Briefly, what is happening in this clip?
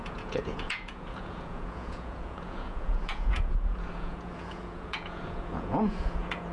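Irregular metallic clicks and clinks of a spoke key working the spoke nipples of a bicycle wheel, loosening some spokes and tightening others about half a turn at a time to true a buckled wheel.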